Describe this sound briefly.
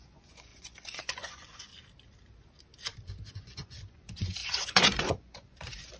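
Paper rustling and crinkling as accordion-folded paper strips are handled and pressed onto a paper heart, with scattered sharp taps and knocks of hands on the tabletop.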